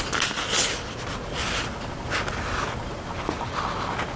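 Pages of a paperback book being leafed through and handled: a couple of sharp handling knocks at the start, then soft paper rustles and a small click about three and a half seconds in.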